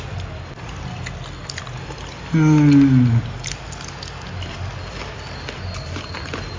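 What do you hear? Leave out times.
A man biting into and chewing a piece of grilled chicken, with faint scattered chewing clicks over a low steady background.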